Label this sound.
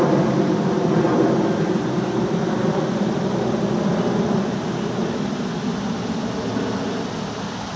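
engine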